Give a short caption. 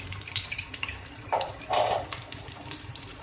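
Sliced onions sizzling and crackling in hot oil in a steel kadai, with a few louder scrapes of a slotted steel spoon stirring them.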